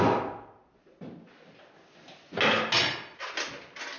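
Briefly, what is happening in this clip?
Hammer blows on wood: scattered single knocks.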